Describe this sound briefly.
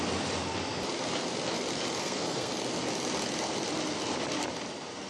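A Budapest tram running along its line, heard from inside the car: a steady rumble of wheels on the rails, with thin whining tones that drift slowly in pitch.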